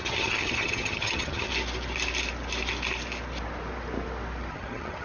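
Dry granola rattling and clattering out of a plastic bottle into a plastic yogurt cup, in several spurts of small clicks, stopping about three and a half seconds in.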